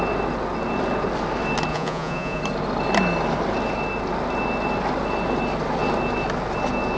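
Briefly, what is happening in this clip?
An HGV's reversing alarm beeping in a steady, evenly spaced series while the lorry backs its trailer into a parking bay. Underneath.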